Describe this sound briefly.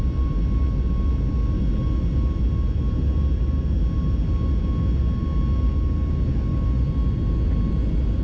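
Boeing 737 MAX 8's CFM LEAP-1B28 turbofan engines at takeoff thrust, heard from the cabin over the wing during the takeoff roll. A loud, steady rumble carries several steady high whining tones as the jet accelerates down the runway.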